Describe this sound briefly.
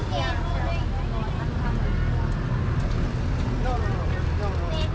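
Street traffic, mostly motor scooters, running as a steady low rumble, with people talking nearby and a few short high tones.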